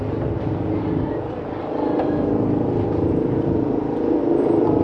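A motor vehicle's engine running close by, steady in pitch, growing louder about two seconds in and again near the end.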